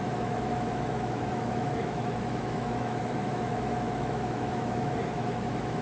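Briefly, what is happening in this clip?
Steady background hum and hiss with a constant mid-pitched tone running unchanged through it.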